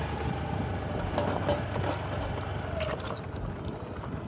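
Steady wind rumbling on the microphone in a fresh sea breeze, with a few brief faint voices of people in the background.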